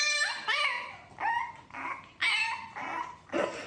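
French bulldog puppy yipping and whining: about six short, high-pitched calls, each bending in pitch.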